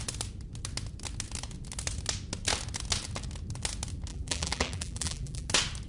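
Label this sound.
bonfire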